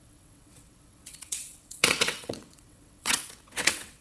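Plastic felt-tip markers clicking and rattling as they are handled: a marker being capped or uncapped and markers knocking in their plastic tray. The sound comes in two bursts, the first about one and a half seconds in, the second near the end.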